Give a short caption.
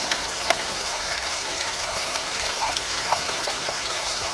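Small woodland stream trickling steadily along a mossy bank, with many small drips and splashes scattered through the flow.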